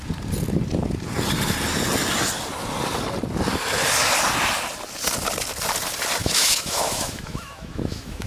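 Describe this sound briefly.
Ice skate blades scraping and gliding over snow-covered natural ice, with wind rumbling on the microphone.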